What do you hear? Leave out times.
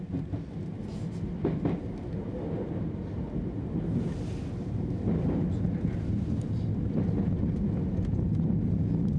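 Tokyu Toyoko Line train running on the rails, heard from inside the rear cab.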